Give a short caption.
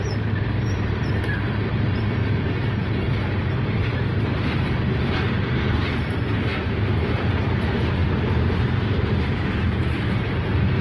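Freight train of covered hopper cars rolling past close by: a steady low rumble of wheels on rail with a few faint clicks.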